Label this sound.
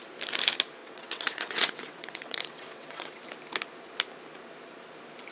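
aluminium foil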